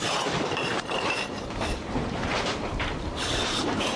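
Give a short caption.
Steady rattling, scraping noise of a tool working the timber of a wooden boat's stem, with short high squeaks now and then.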